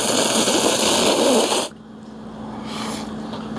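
Ramen noodles being slurped loudly from a cup: one long slurp of about two seconds, then a quieter stretch, and another slurp starting near the end.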